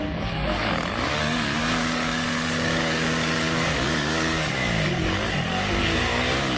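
Dirt bike engine at high revs on a steep, loose climb. It holds steady for a couple of seconds, then drops and rises sharply several times as the rear wheel spins in the dirt.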